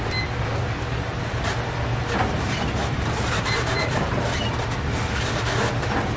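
A steady low drone with an even hiss over it, and a few faint knocks.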